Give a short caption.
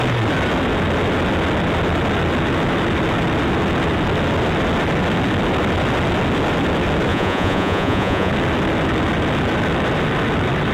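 Model airplane engine and propeller heard from a camera mounted on the plane, loud and distorted with wind rush during the low pass.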